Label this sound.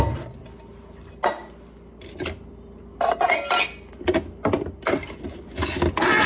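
can opener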